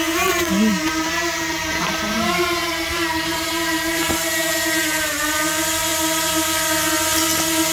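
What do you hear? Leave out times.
DJI Mini 2 quadcopter drone's propellers whining steadily in flight.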